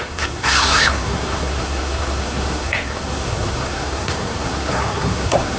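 Handling noise as a pole hedge trimmer attachment is lifted out of its cardboard box: a sharp click at the start, a brief rustle of packaging about a second in, then a few light clicks and knocks of the tool's plastic and metal parts.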